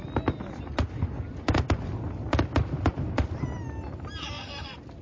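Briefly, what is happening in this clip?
Aerial fireworks shells bursting in quick succession.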